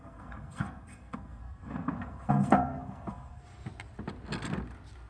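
Knocks, clicks and scrapes of a grey plastic control box being handled and lifted out of a metal barrier housing, the loudest a little under two and a half seconds in.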